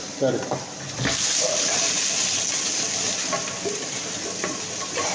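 Food sizzling in a hot frying pan: a knock about a second in, then a steady sizzling hiss with a few light clicks.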